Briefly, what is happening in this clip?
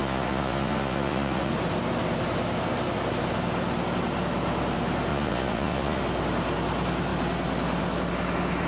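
Steady, loud drone of a ship's engine-room machinery.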